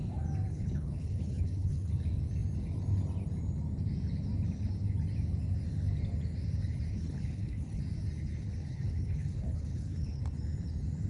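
Outdoor natural ambience: many quick high chirps from insects and birds, with a steady thin high-pitched tone, over a constant low rumble.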